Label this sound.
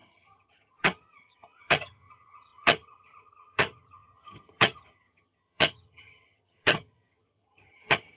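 hammer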